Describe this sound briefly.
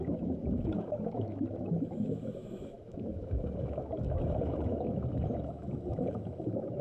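Muffled underwater rushing and gurgling, heard through a waterproof camera housing. It swells and eases in slow waves, with a fine crackle in it.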